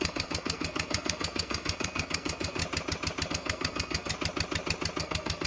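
Lister LD1 1.5 hp single-cylinder air-cooled diesel running steadily under the Tarpen generator, with an even, rapid firing beat.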